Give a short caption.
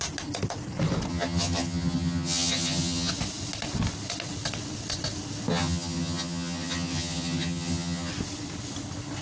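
Metal tools tapping and clicking against a stand fan's motor housing as it is worked apart or reassembled.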